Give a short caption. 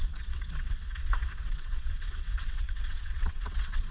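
Orange Gyro mountain bike ridden down a rough lane of loose stones and gravel: a steady low rumble of tyres and air, with frequent sharp clicks, knocks and rattles as the bike jolts over stones.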